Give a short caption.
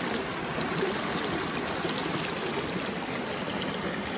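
Shallow stream rushing over a low stone weir and around rocks: a steady, even rush of water.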